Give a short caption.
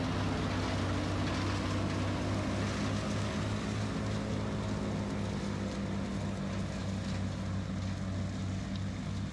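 A Farmall 560 tractor's gasoline six-cylinder engine runs steadily under load while it powers a Gehl 400 forage chopper cutting corn stalks. Over the engine hum there is a steady rushing noise.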